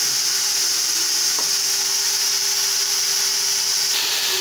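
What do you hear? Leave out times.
Chopped onion and spices sizzling steadily in hot oil in a metal kadai on a gas stove, with a few faint clicks.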